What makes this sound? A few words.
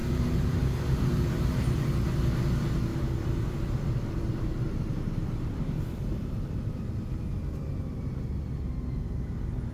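vehicle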